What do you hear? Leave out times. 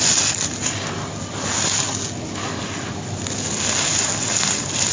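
Dry, gritty brown dirt being crushed and crumbled by hand and dropped in handfuls onto a pile, a crunching, crumbling sound with many small sharp cracks and sprinkling grains.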